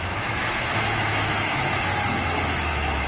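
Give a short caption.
Komatsu PC300-6 excavator's diesel engine running hard, its revs sagging and climbing back several times.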